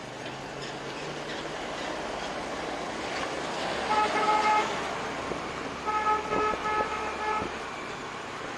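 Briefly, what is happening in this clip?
Riding a scooter, with a steady rush of wind and road noise.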